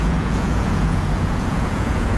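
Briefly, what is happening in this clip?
Aerosol spray paint can hissing as black outlines are sprayed onto a concrete wall, over a steady low rumble.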